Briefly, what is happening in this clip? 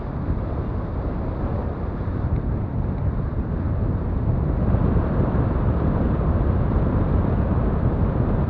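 Wind rushing over the microphone of a camera held outside a moving vehicle, mixed with the vehicle's running and road noise.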